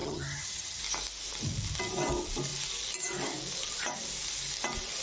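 Brinjal (eggplant) pieces coated in spice powder and coriander leaves being stirred and scraped around a hot pan, with repeated irregular scraping strokes over the steady sizzle of the frying oil.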